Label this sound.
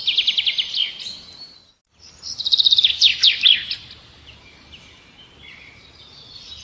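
bird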